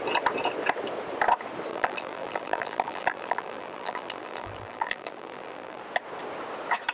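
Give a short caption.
Pipe wrench working a gate hinge screw bolt into a wooden post: irregular metal clinks and clicks as the wrench grips, slips and is reset on the bolt, over a rasping scrape of the turning.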